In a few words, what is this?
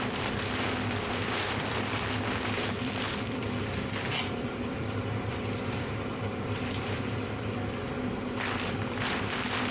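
paper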